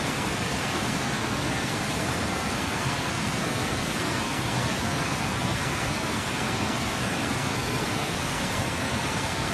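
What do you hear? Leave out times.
River water pouring over a low stepped weir and churning in the rapids below: a steady, unbroken rush.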